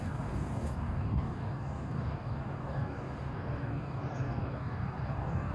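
Steady low outdoor rumble, with one short thump about a second in.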